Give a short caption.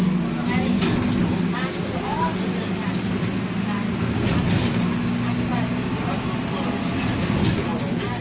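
Inside a city bus on the move: the engine runs steadily under road noise, with scattered rattles from the body and windows and voices of passengers talking in the background.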